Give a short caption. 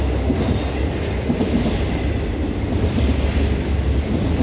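Train rolling past at close range: a steady, loud rumble with the wheels clacking over the rail joints.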